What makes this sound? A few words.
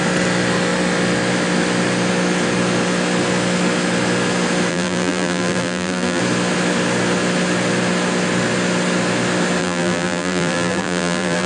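electrical hum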